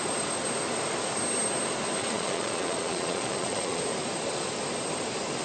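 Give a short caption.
Aircraft turbine engine running steadily, an even rushing noise with a thin high whine over it.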